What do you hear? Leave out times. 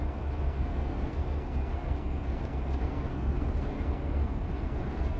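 Steady road and engine noise heard inside a moving motorhome's cab.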